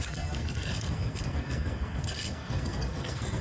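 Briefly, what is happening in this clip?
Golden snub-nosed monkey eating an orange up close: irregular crackling clicks of the peel tearing and the fruit being chewed, over a steady low rumble.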